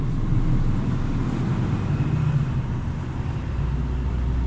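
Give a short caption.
Passing road traffic.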